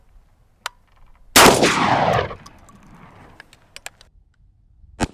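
A single shot from a Beretta A300 gas-operated 12-gauge semi-automatic shotgun about a second in, ringing out and dying away over about a second. A sharp short knock follows near the end.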